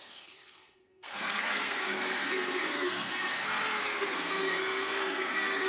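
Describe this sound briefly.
Electric sander running steadily on a wooden door, its pitch wavering a little as it is pressed and moved.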